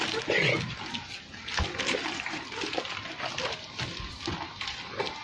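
Goats in a pen: one gives a single short, loud, harsh call a little under half a second in, among scattered light scuffs and knocks as the herd moves about.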